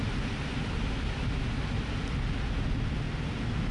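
Storm wind gusting through tall conifers and buffeting the microphone, with rain falling: a steady, heavy rushing noise with a rumble underneath.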